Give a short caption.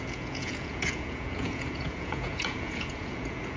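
Eating at a close microphone: a handful of sharp clicks and wet smacks from a fork and from mouths as spaghetti and fried chicken wings are eaten.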